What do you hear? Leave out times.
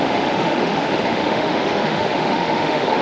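The Mastallone river's water rushing steadily, an even, unbroken noise with no changes.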